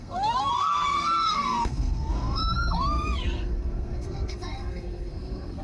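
A single firework shell's bang about one and a half seconds in, trailing off in a low rumble. Spectators' voices cry out just before it and again just after.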